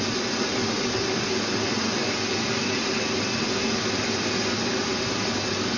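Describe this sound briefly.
Milling machine running steadily while a small drill bit is fed slowly down into a metal crankshaft held in a vise: an even motor and spindle hum with the cutting noise of the drill.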